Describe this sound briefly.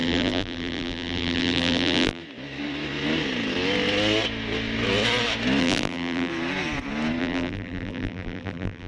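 Dirt bike engine revving up and down through the gears while riding, with water splashing as it ploughs through flooded track.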